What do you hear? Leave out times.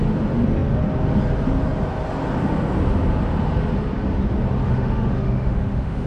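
Road traffic.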